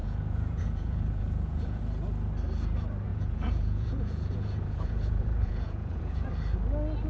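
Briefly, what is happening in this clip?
Outdoor crowd ambience: faint voices of people walking and chatting now and then, over a steady low rumble.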